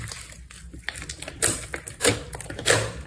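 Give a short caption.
Slime being squished, pressed and stretched by hand, giving spells of sticky crackling and clicking with quieter pauses in between.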